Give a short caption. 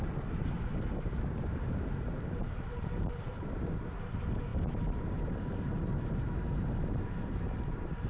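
Wind rushing over a bike-mounted 360 camera's microphone while riding an electric bike, with a faint steady whine underneath.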